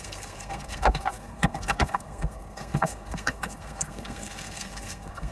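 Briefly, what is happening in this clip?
Irregular soft taps, slaps and knocks of raw pork neck steaks being laid and pressed into a plastic container by hand.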